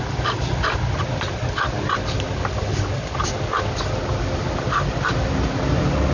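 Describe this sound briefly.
Small dog eating from a plastic bowl.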